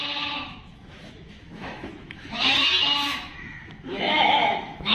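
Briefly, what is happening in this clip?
Goat bleating.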